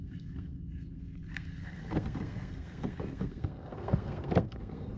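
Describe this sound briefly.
A baitcasting reel being cranked on a kayak: a low steady whir with faint regular ticks.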